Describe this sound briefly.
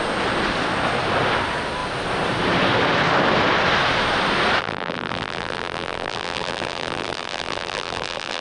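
Boeing 787-10 airliner rolling out after touchdown, its jet engines in reverse thrust.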